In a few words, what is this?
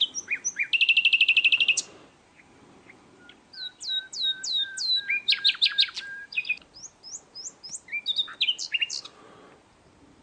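songbird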